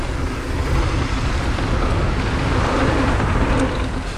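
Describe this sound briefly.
Rush of wind on the camera microphone as a GT Fury downhill mountain bike descends a dirt jump trail at speed, with its tyres rumbling over packed dirt and scattered knocks and clatter as the bike hits bumps and lands jumps.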